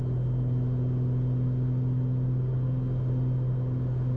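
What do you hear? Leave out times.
Steady drone of the 1975 Beechcraft B60 Duke's twin piston engines and propellers in flight.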